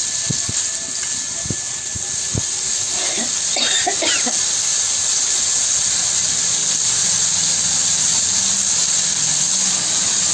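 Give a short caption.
Chicken pieces sizzling steadily in oil and spice paste in an iron kadai, with no water added yet, while a flat spatula scrapes and turns them in irregular strokes.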